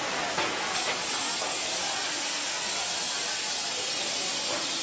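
Steady loud hiss of factory machinery running on an LED aging test line, with a few light clicks in the first second.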